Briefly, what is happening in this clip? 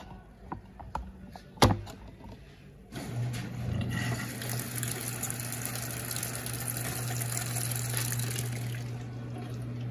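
Panasonic top-load washing machine starting to fill.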